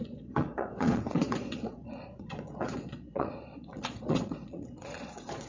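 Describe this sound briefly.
Phillips screwdriver turning and seating the centre screw in a top-loading washing machine's pulsator hub: a string of irregular clicks and knocks.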